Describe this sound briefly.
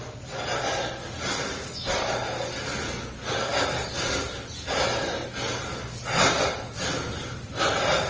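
A man breathing hard and rhythmically.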